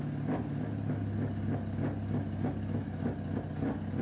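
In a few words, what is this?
truck engine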